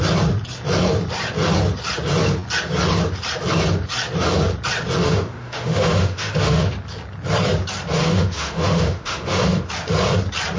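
Round file rasping across the cutter teeth of a chainsaw chain in even hand strokes, about two a second: a touch-up sharpening of the cutters. A sharp click sounds near the end.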